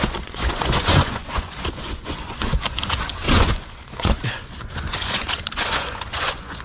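Plastic snack and candy packaging crinkling and rustling as packages are handled and rummaged through. A few louder knocks come from the items being moved, the loudest a little under three and a half seconds in.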